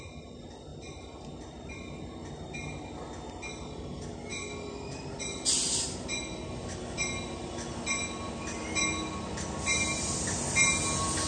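TRE commuter train's diesel locomotive approaching and pulling into the platform, its engine rumble growing louder. A bell rings about twice a second, with two short bursts of hiss, one midway and one near the end.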